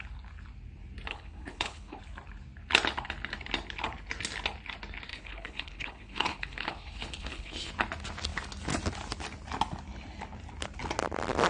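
Labradoodle eating dry kibble mixed with meat from its bowl: quick, irregular crunching and crackling chews, loudest about two and a half seconds in and again near the end.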